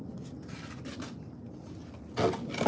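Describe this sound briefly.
Fork tapping and scraping against a plate.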